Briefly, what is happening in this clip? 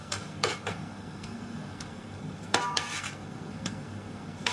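Metal skimmer scraping through rice and clinking against the side of a large steel pilaf kazan as the rice is stirred and spread. About seven sharp, ringing clinks stand out over a steady low hum.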